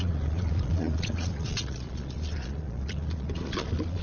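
Steady low hum of a car idling, heard inside the cabin, with scattered light clicks and rustles of a plastic iced-coffee cup, straw and food being handled.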